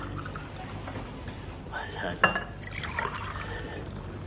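A drink being poured into a glass, with a sharp clink of glass about halfway through.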